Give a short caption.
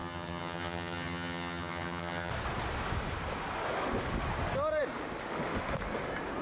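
Breaking whitewater surf washing around the camera, with wind buffeting the microphone.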